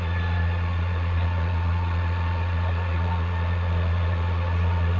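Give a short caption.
Motor grader's diesel engine running with a steady low drone as the machine drives over a mound of loose soil.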